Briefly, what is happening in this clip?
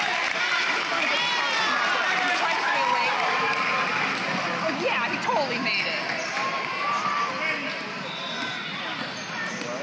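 A basketball dribbling on a hardwood gym floor during a youth game, with running feet and shouting voices in a large, echoing hall.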